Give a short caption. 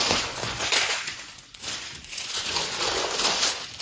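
Small plastic packets of diamond-painting drills crinkling and rustling as they are picked up and shuffled by hand, coming and going in irregular handfuls.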